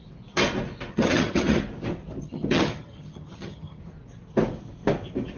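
Metal breaker panel cover knocking and scraping against the panel box as it is fitted back on: a handful of sharp clanks, the loudest about halfway through.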